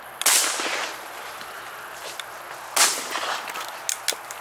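Two shotgun shots about two and a half seconds apart, each trailing off in a short echo. Two sharp clicks follow near the end.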